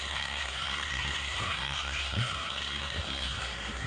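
Handheld electric trimmer running steadily as it cuts the hair of a cow's tail, a constant whine over a low hum, with one sharp knock about halfway through.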